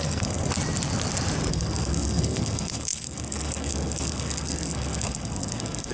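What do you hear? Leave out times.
Small campfire of twigs and sticks burning, the wood crackling with irregular sharp pops and a few louder snaps.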